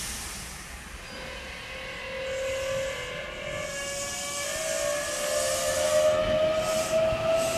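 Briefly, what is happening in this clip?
Hankyu 8300 series electric train's GTO-VVVF inverter accelerating away.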